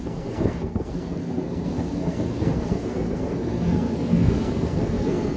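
Cruise boat's engine running steadily as a low hum, with wind buffeting the microphone.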